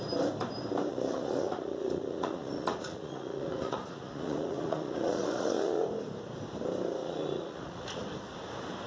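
A cleaver knocking through mutton onto a wooden chopping block, a few sharp chops standing out, the strongest about two and a half seconds in. A steady engine-like drone of motor traffic runs underneath and is the loudest sound throughout.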